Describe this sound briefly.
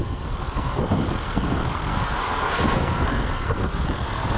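Large crane truck's diesel engine idling steadily.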